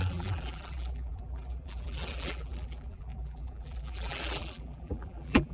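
Thin plastic bag rustling and crinkling in three bursts as it is pulled open, with one sharp knock near the end over a steady low hum.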